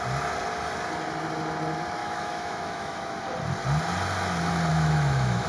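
Lada Niva engine revving as the stuck car strains to climb out of deep sand. The revs rise and fall a few times, with the hardest push about three and a half seconds in.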